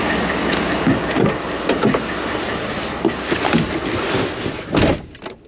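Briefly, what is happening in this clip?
Pickup truck driver's door (Ford F-150) being climbed through: a few knocks and clicks as someone gets into the seat.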